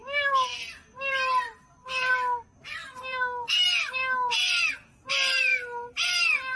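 Kitten meowing over and over, about ten short calls in a row, each rising and then falling in pitch.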